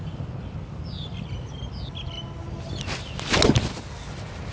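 Golf pitching wedge swung down through the ball: a faint swish, then one sharp click of the clubface striking the golf ball about three and a half seconds in. Birds chirp faintly earlier on.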